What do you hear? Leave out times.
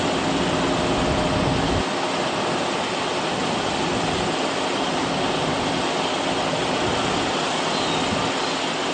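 Steady rushing jet noise from a Boeing 777F's GE90 engines on final approach, with a faint steady tone in it. Wind buffets the microphone briefly a few times.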